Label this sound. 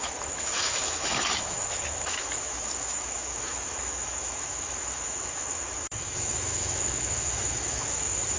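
insects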